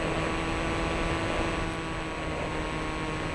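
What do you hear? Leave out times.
Steady engine drone of an aircraft heard from on board, a constant hum of evenly spaced tones over a rushing noise.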